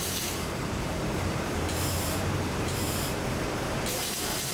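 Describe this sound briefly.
Steady hum of welding machines.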